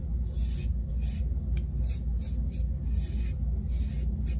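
Timeless 0.68 titanium double-edge safety razor scraping through lathered stubble on the cheek in short, quick strokes, about three a second, over a steady low hum.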